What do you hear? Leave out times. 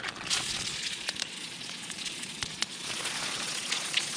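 Rehydrated black bean burgers sizzling in a frying pan, a steady hiss with scattered pops and crackles.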